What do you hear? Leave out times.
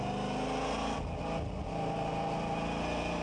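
NASCAR Whelen Euro Series stock car's V8 engine at racing speed, heard from inside the cockpit.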